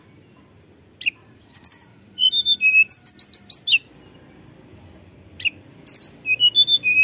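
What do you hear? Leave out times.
Hill blue flycatcher singing.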